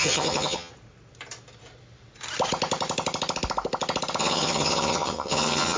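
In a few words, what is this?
motorcycle engine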